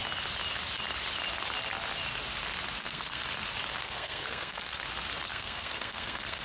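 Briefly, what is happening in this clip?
Light rain falling steadily, a faint even hiss, with a few brief high chirps or ticks scattered through it.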